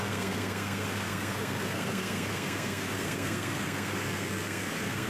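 Steady, unchanging hiss-like room noise with a faint low hum underneath: the background ambience of a large, crowded hall.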